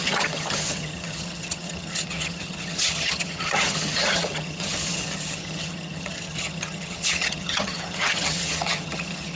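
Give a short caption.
Paper pages of a softcover coloring book being turned and smoothed flat by hand.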